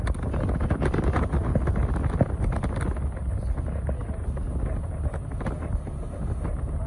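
Wind buffeting the microphone over the steady rumble of a car driving at speed, heard from inside the car.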